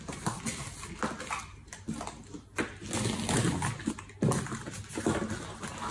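Hands handling a large cardboard shipping box: irregular knocks and scraping against the cardboard, with a sharp knock at the start and two more a little before the end.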